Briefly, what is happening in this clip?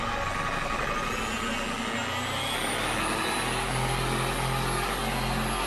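Corded electric orbital polisher with a foam pad running steadily against car paint.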